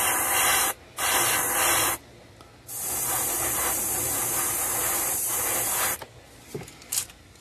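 Airbrush spraying paint in bursts of hiss: two short bursts, then one lasting about three seconds, followed by a couple of faint clicks.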